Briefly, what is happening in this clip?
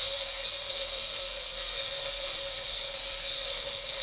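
Motorcycle engine running at a steady cruising speed, with wind rushing over the helmet-mounted microphone.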